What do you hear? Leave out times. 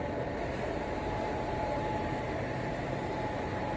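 Electric freight locomotive, converted from two WDG diesel locomotives, rolling slowly past at close range: a steady rumble of the locomotive and its wheels on the rails, with a faint steady hum.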